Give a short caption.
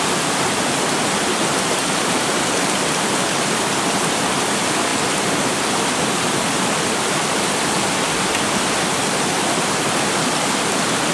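Steady rush of flowing stream water.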